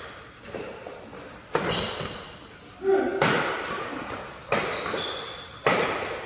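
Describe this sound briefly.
Badminton rackets striking a shuttlecock in a doubles rally.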